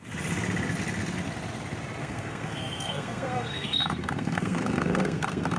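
Roadside traffic noise with a couple of short vehicle horn toots, then from about four seconds in a small group clapping their hands.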